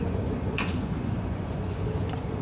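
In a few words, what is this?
softball glove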